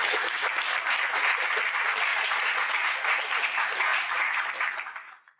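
Audience applauding, a dense steady clapping that fades out about five seconds in.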